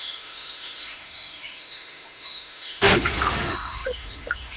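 Birds chirping faintly over quiet outdoor background noise. About three seconds in, a sudden louder rush of noise cuts in and settles into a steady low rumble, with the birds still chirping over it.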